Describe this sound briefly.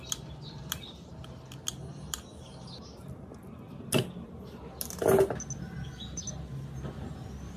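Small clicks and clatter of hand tools and parts being handled on a workbench.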